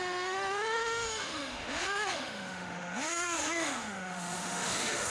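Small nitro RC car engines revving up and dropping back over and over as the cars race, one held at a steady lower pitch in the second half, with a rush of noise near the end. The owner feels the HoBao Hyper VS2 nitro engine runs a bit rich on the low-speed needle.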